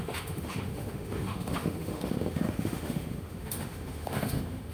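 Belgian Malinois playing with a ball on artificial turf: paws scuffling and thudding, with scattered knocks.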